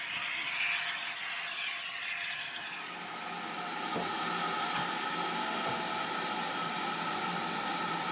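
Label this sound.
steam locomotive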